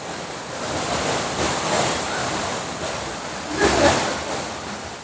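Steady rush of water from a monsoon-swollen waterfall and its stream, briefly a little louder about three and a half seconds in.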